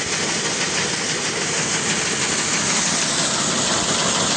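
Small electric maize seed cleaner running steadily, with a hiss of kernels pouring and rattling through the machine.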